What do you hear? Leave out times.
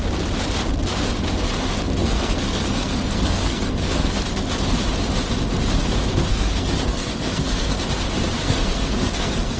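Heavy wind-driven rain striking a moving vehicle, heard from inside: a steady, loud roar of rain with a deep rumble underneath.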